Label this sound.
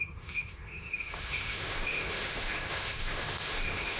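dog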